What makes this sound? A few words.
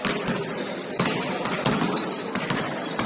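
basketball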